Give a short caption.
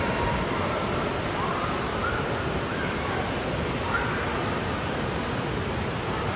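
Steady rushing ambience of an indoor water park: running water noise filling the hall, with faint distant voices calling out now and then over it.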